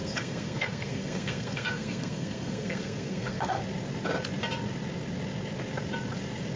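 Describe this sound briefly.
Chopped onions frying and sizzling in a pot while a wooden spoon stirs them, knocking now and then against the pot.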